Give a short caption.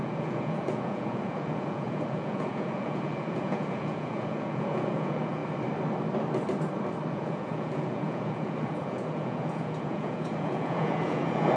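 Running sound of a JR Kyushu 811-series electric train heard from inside the motor car: a steady rumble of wheels and motors on the rail.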